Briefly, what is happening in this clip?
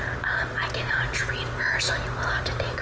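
A girl whispering close to the microphone, one long stretch of soft speech full of sharp hissing s-sounds, over a steady low hum.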